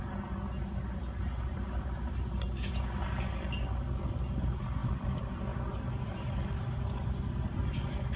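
Airship's engines droning steadily, a low hum.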